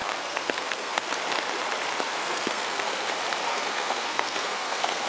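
Steady rain falling, with scattered drops ticking close by, over the rush of a rain-swollen seasonal creek running fast and muddy.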